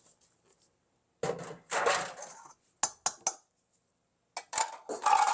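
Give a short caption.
Kitchen dishes and utensils clattering and scraping.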